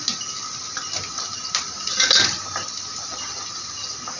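Fried raw-banana pieces being tipped and pushed off a steel plate into a pot of curry: a few light clinks of metal on metal, then a louder clatter and scrape about two seconds in.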